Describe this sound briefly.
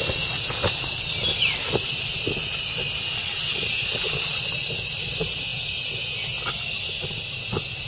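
A steady, high-pitched outdoor insect chorus.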